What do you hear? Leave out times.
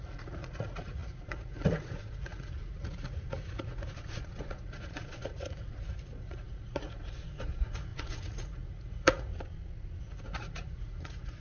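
Cardboard being handled and cut by hand: scattered clicks, scrapes and rustles with an occasional sharper knock, over a steady low hum.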